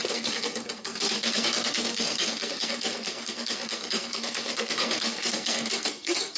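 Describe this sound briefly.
Wire balloon whisk beating cake batter in a glass bowl: rapid, continuous clicking and scraping of the wires against the glass.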